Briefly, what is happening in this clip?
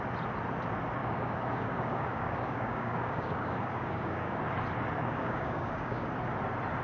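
Distant twin-engine Boeing 777 jet climbing away after takeoff.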